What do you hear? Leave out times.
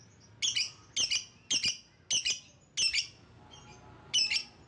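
Lovebird calling in quick runs of short, shrill chirps.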